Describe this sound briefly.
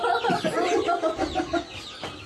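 Several people laughing hard together, in repeated bursts.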